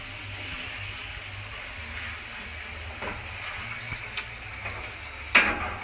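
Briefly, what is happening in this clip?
Hot oil sizzling steadily in a pan of frying chips, with metal spoons clinking and knocking against the pans as the chips are lifted out and stirred into the sauce.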